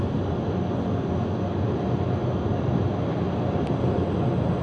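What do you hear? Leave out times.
Kone machine-room-less elevator.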